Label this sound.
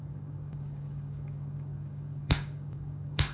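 LEGO bricks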